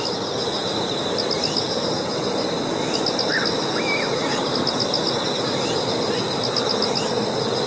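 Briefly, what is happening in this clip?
Crickets and other insects chirping continuously in fast, pulsing trills.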